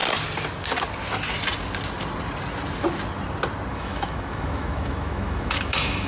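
Metal parts clinking and knocking as they are handled: a short clatter at the start, then single sharp clicks every second or two, over a steady low hum.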